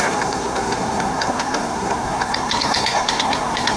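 A rapid, irregular run of sharp clicks, several a second, starting about halfway through over a low background hiss.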